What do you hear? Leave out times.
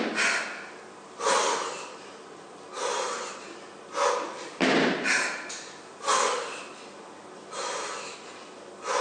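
Hard, rhythmic breathing of a woman doing 18 kg kettlebell jerks.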